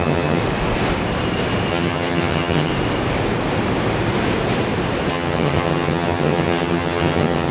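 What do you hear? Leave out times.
Subway train running close by on an elevated steel structure: a loud, steady rumble of wheels on rails.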